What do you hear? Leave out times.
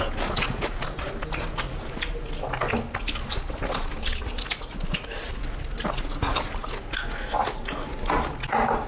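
Close-miked eating by hand: chewing and mouth smacks of rice and curry, with fingers mixing rice on the plates, heard as a scatter of short wet clicks.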